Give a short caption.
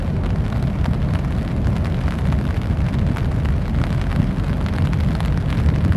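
Wind buffeting the microphone: a steady low rumble.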